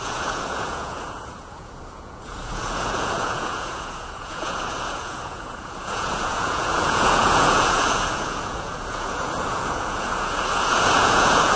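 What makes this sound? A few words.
sea waves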